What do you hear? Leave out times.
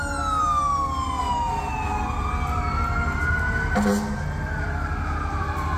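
Fire truck sirens, several at once.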